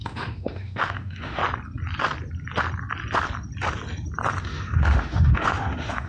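Footsteps crunching on a gravel path, a steady walking pace of about two steps a second. A brief low rumble comes about five seconds in.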